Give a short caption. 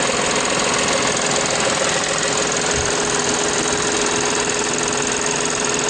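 2007 Lexus IS250's 2.5-litre V6 engine idling steadily, with no revving.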